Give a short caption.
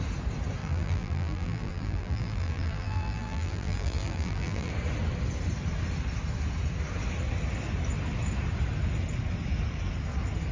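Covered hopper cars of a CSX grain train rolling past, a steady low rumble of steel wheels on rail.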